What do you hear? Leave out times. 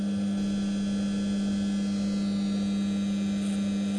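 A steady electrical hum, strongest around 200 Hz, running through a rack analog delay/flanger effects unit. Its high overtones sweep up and down in a flanging whoosh a few times as the delay-time and modulation knobs are turned, with a few faint knob clicks.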